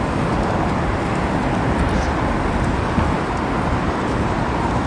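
Steady city background noise: a low hum of distant road traffic.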